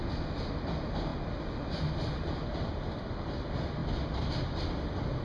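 New York City subway M train running, heard from inside the car: a steady rumble of wheels on rails with faint, irregularly spaced clicks.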